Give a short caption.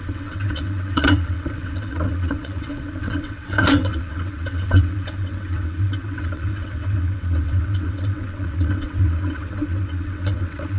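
A Lemken Variopack furrow press rolling over freshly ploughed soil behind a Massey Ferguson 7485 tractor and plough, heard from a camera mounted on the press.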